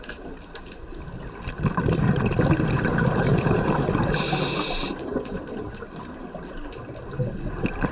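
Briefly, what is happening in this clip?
Scuba diver breathing underwater through a regulator.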